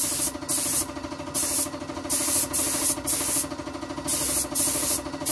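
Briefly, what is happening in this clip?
Compressed-air paint spray gun hissing in short repeated trigger pulls as paint is sprayed onto an engine case.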